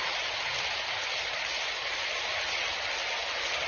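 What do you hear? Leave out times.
Model train running along its track.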